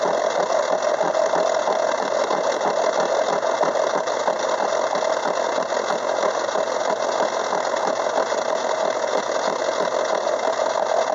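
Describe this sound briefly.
Craftsman 6-inch metal lathe running a 24-pitch gear cutter through a steel gear blank, a steady machining noise with fine rapid chatter.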